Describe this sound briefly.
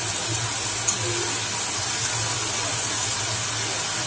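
Hot oil sizzling steadily as drops of gram-flour batter fall through a perforated ladle and fry into boondi, with a few faint clicks.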